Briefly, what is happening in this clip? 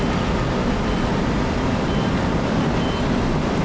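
Steady road noise heard from inside the cabin of a moving car: tyre and engine rumble.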